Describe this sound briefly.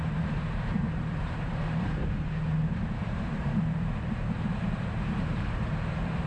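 2020 Yamaha SMax scooter's 155 cc single-cylinder engine running under way.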